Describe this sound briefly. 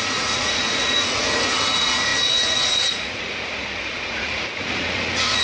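Woodworking machines cutting long boards.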